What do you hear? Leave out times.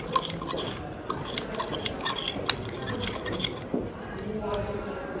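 A glass stirring rod clinking against the inside of a glass beaker while stirring baking soda into water.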